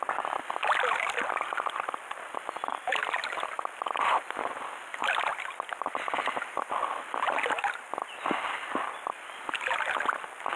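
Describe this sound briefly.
Small waves lapping and slapping against the side of a small boat, an irregular run of light splashes and gurgles.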